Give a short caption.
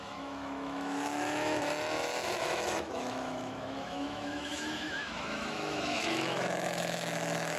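A car doing donuts: the engine revs hard in repeated rising and falling surges while the rear tyres spin and squeal on the pavement.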